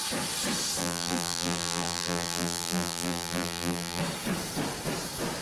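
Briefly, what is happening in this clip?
GWR 57xx pannier tank steam locomotive passing close at work.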